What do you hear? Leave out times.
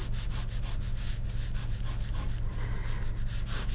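Ballpoint pen scratching rapidly across paper in quick sketching strokes, faint, over a low steady hum.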